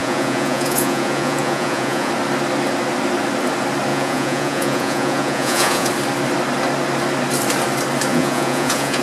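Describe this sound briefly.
Popcorn being eaten by the handful: scattered short crunches and crinkles of the snack bag, over a steady low hum.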